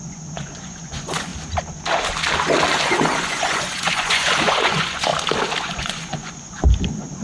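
A hooked fish thrashing and splashing at the surface beside the boat, a dense run of splashes from about one and a half to six seconds in. A low thump comes about a second later, and a steady insect drone runs underneath.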